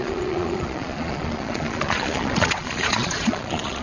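Steady rush of wind and sea water around a small fishing boat, with a louder stretch of rushing noise about two seconds in that lasts a second or so.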